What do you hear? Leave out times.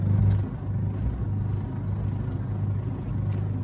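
A steady low hum throughout, with faint scattered scrapes and taps of a spatula spreading thick masala over fish on a steel plate.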